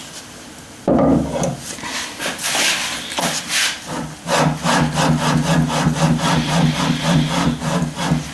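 A knock about a second in, then a cast iron mini-lathe headstock rubbed back and forth in quick strokes on the inked bed ways, metal sliding on metal, to take a bearing print before scraping.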